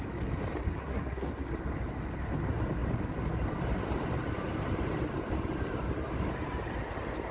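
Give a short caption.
Car driving along a road.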